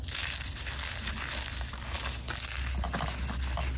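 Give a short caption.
Hands crushing and crumbling reformed gym chalk: an irregular run of dry crunches and crackles over a powdery rustle.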